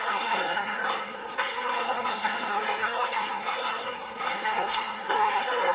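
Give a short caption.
The bells of the Mosque-Cathedral of Córdoba's bell tower pealing together for a feast day: many overlapping strikes that ring on into one another.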